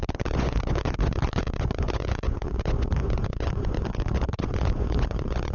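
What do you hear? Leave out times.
E-bike with a Crystalyte 5303 hub motor riding at speed on a paved street: loud, steady wind rush and road noise, with a faint whine from the hub motor that comes and goes.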